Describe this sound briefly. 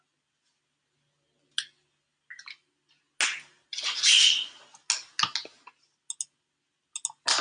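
Scattered small clicks, taps and rustles of a pen and notebook being handled close to the microphone.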